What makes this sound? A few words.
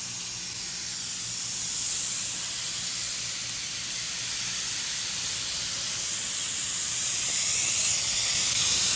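propane gas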